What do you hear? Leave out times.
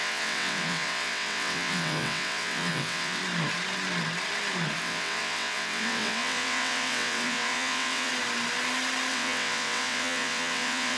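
Countertop blender motor running at high speed, pureeing leafy greens into a smoothie.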